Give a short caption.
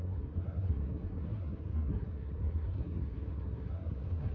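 Steady low rumble of road and engine noise inside the cabin of a 2018 Dodge Grand Caravan minivan cruising on a highway.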